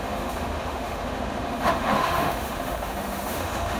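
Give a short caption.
Belarus 820 tractor's four-cylinder diesel engine running steadily.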